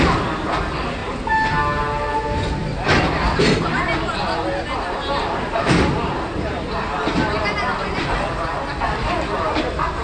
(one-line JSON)
{"title": "Madgaon, railway station1", "date": "2009-11-08 19:25:00", "description": "India, Goa, Madgaon, Madgoa, railway station, train", "latitude": "15.27", "longitude": "73.97", "altitude": "10", "timezone": "Asia/Calcutta"}